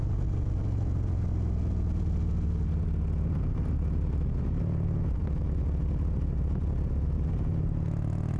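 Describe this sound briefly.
Harley-Davidson FXDL Low Rider's air-cooled V-twin running through a Big Radius 2-into-2 exhaust on the move.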